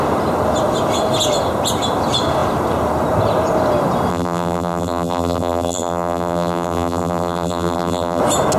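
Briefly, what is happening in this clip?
Scattered short, sharp chirps of house finches over a steady background hiss.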